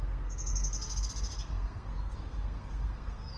all the mornings of the ... - may 10 2013 fri
Maribor, Slovenia, 10 May, ~07:00